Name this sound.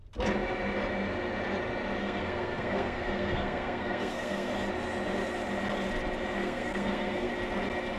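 lathe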